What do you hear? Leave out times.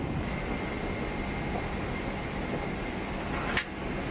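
Steady rushing cabin noise from a Boeing 777-300ER airliner's air-conditioning.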